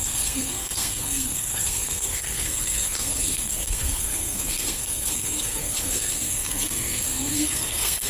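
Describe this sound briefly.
Outdoor ambience while walking along a path: a low steady rumble with scattered light clicks, and faint distant voices now and then.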